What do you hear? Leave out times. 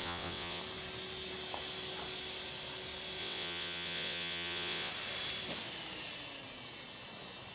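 E-flite Blade 400 collective-pitch electric RC helicopter hovering: a steady high-pitched motor and gear whine over rotor noise.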